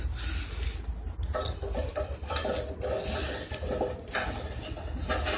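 Wooden sticks knocking and scraping against the steel fuel feed of a rocket stove as they are pushed in and arranged, an irregular clatter of clanks. A steady low rumble runs underneath.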